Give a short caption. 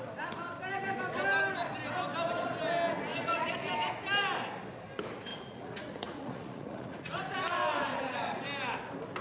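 Several people's voices calling out and talking through most of the stretch.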